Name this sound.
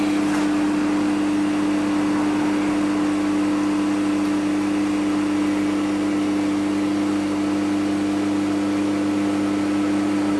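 aquarium equipment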